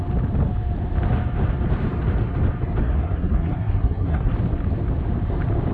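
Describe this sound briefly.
Wind rushing and rumbling over the microphone of a mountain bike's action camera at riding speed on asphalt, mixed with the rolling of the bikes' tyres on the tarmac. A faint steady hum drifts in and out.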